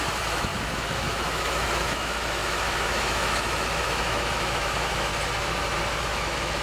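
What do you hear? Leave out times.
Engine noise of self-propelled railway track maintenance machines running along the rails, steady and slowly fading as they move away.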